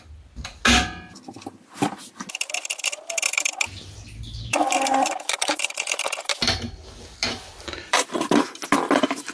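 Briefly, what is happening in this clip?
Small metal clicks and rattles of the rear axle nut, washer and belt-tensioner bolt being handled and fitted on an electric scooter's rear wheel.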